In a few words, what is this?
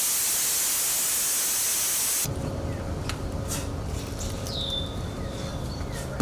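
hiss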